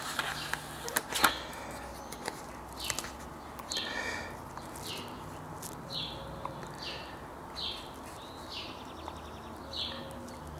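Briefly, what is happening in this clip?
Hands applying a vinyl laptop skin: light clicks and crinkles from handling the skin and its paper backing.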